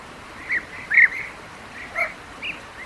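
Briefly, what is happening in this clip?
European bee-eaters calling.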